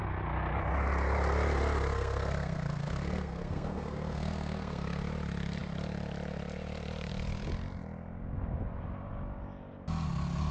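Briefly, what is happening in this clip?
Dirt bike engine revving and labouring as a rider climbs a steep, rutted clay track.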